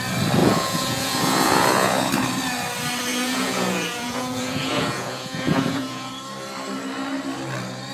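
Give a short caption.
Align T-REX 700N model helicopter's YS 120SR nitro glow engine, fitted with a tuned pipe, running hard in aerobatic flight, its pitch rising and falling continually as the helicopter manoeuvres.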